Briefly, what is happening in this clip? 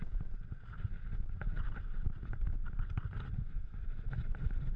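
Mountain bike descending a rough dirt singletrack: a steady rumble of wind buffeting and tyres rolling on the microphone, broken by frequent irregular clatters and rattles as the bike hits rocks and roots.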